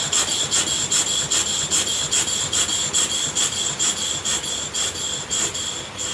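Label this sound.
steam engine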